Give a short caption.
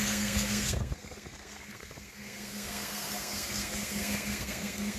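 Car driving on a wet road, heard from the open side window: steady road and wind noise with a low drone.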